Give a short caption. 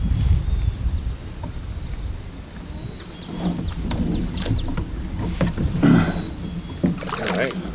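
Low rumble of wind and handling on the microphone, with a few brief indistinct voice sounds.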